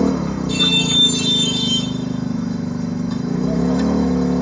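A motor vehicle engine running close by, its pitch shifting slightly, with a brief high-pitched tone from about one to two seconds in.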